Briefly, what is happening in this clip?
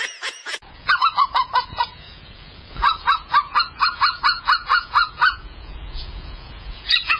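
A brief burst of rapid high calls.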